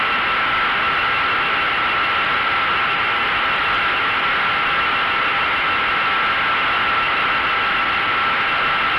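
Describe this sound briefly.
Model aircraft's motor and propeller heard from on board: a loud, steady drone with a high whine over a rush of wind noise, holding nearly constant pitch through the whole flight pass.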